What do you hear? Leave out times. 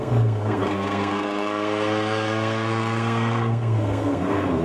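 Rally car engine revving hard as the car accelerates.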